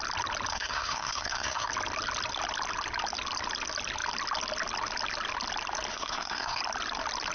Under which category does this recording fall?
Soundscapes > Nature